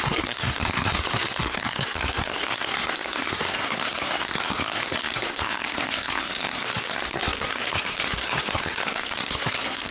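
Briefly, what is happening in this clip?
Wind buffeting a phone microphone on a moving motorcycle.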